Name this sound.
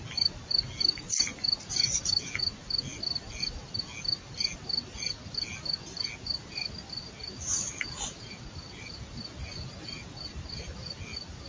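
cricket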